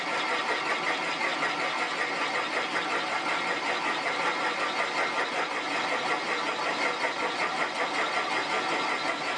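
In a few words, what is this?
metal cutter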